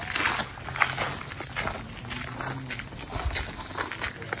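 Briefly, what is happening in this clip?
Scattered clicks and rustling from people moving about on foot, with faint voices at times under a low steady hum.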